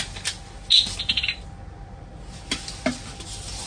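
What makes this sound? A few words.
hammering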